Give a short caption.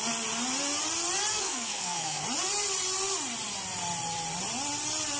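Kyosho truggy's two-stroke nitro glow engine running as its carburettor is tuned.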